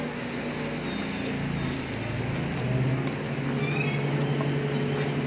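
A motor vehicle engine running steadily, growing a little louder about halfway through, with a brief high chirp about four seconds in.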